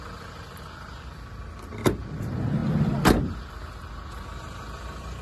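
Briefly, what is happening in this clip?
Hyundai Grand Starex's 2.5 VGT diesel engine idling steadily.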